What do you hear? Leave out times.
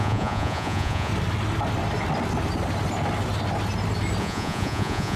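Heavy dump trucks' diesel engines running steadily as their hydraulic beds tip, with loads of rock and earth sliding and pouring out.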